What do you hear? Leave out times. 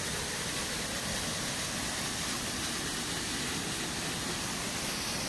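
Small waterfall pouring between boulders into a shallow rocky stream, a steady rush of water close by.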